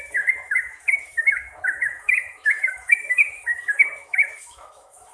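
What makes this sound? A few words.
bulbul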